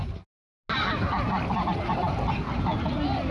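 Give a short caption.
Geese honking.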